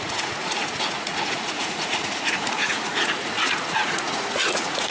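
A dog panting close by, in quick short breaths that start about two seconds in.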